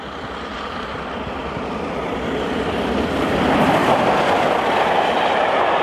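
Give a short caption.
Three-cylinder LNER A1 Pacific steam locomotive 60163 Tornado running at over 70 mph with its train, approaching and rushing past.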